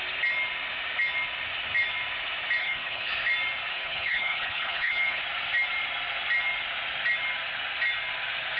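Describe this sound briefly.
HO-scale Broadway Limited Pennsylvania Railroad Centipede diesel locomotive models running with a long coal train.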